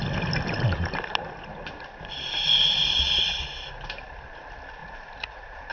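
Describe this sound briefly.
Scuba diver breathing through a regulator underwater.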